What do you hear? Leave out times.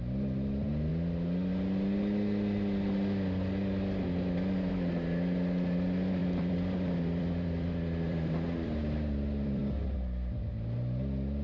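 Side-by-side UTV engine running at a steady speed, its pitch dropping as the throttle eases off and climbing back as it accelerates.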